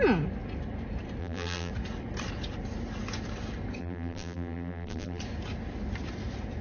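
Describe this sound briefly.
Paper sandwich wrapper rustling and crinkling in scattered light crackles.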